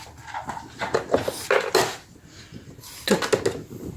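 Dogs nosing at a treat-search puzzle board, its lids and pegs clattering and knocking in short clusters about a second in and again after three seconds.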